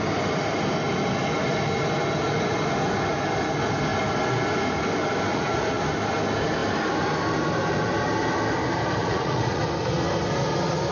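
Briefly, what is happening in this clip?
Aircraft engines running steadily, heard from inside the cargo hold of a military transport plane with its rear ramp open: a loud, even rush with several steady whining tones.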